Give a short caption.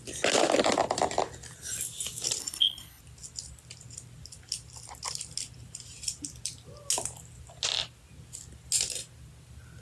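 Small plastic toy pieces and packaging being handled.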